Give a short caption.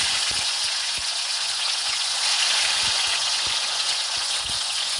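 Sliced red onions sizzling loudly in hot oil in a black iron wok over a wood fire, with a metal spatula scraping and stirring through them.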